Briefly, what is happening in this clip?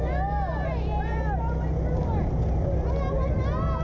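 A motor running steadily close by.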